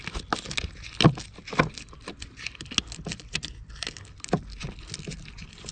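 Cross-head screwdriver undoing screws on a plastic air filter box cover, with irregular small clicks and scrapes.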